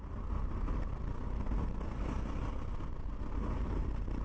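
Road and wind noise of a car driving at about 105 km/h, recorded inside the cabin by a dashcam: a steady low rumble with a hiss, swelling in over the first half second.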